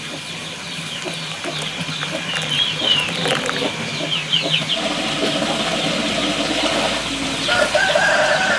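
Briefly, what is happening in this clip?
Chickens clucking and calling.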